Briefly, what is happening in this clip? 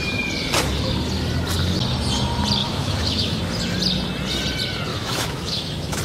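Outdoor street ambience picked up by a phone's microphone while walking: footsteps and scattered clicks, with a few short bird chirps.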